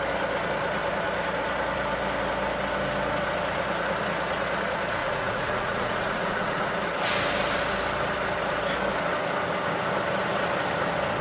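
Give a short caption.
Volvo heavy-haulage tractor unit's diesel engine running steadily at low speed as it slowly reverses a low-loader trailer.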